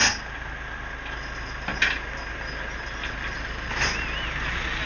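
Steady low rumble of motor vehicles, an engine and road noise, with short bursts of noise about two seconds apart.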